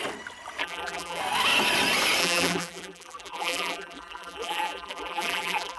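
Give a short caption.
RC crawler truck splashing through a rocky creek, its tyres churning water. The small electric drive motor whines, rising and falling in pitch with the throttle.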